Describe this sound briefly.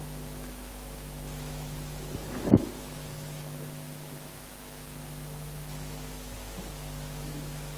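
Steady electrical hum.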